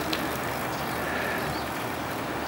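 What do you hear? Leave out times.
Steady outdoor background noise.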